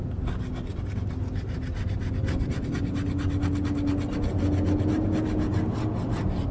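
Hand scraper rasping old antifouling paint off a sailboat's keel in rapid, even strokes, several a second, stopping near the end.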